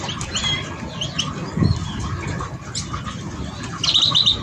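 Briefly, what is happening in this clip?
Caged songbirds calling and singing: short high chirps and fast trills repeat on and off.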